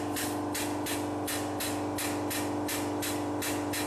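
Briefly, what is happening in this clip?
Air-operated double-diaphragm pump chugging along as it pumps used diesel motor oil.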